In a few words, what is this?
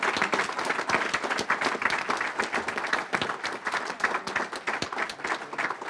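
applause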